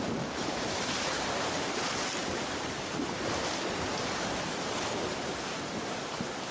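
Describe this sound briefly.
Sea waves washing ashore in a steady hiss that swells and falls, with wind buffeting the microphone.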